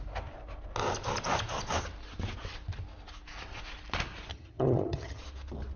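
Serrated bread knife sawing through a foam block in rough back-and-forth strokes, with a sharp click about four seconds in.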